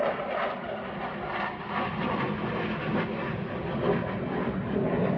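Military fighter jet flying overhead: loud, continuous jet engine roar with a rough, crackling edge.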